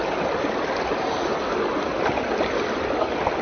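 Water of a shallow rocky stream running steadily, with a few faint splashes from feet wading through it.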